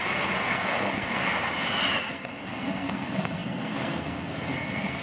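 Passenger train running, heard from inside the coach: a steady rumble and rush, with thin high squeals coming and going, the loudest about two seconds in.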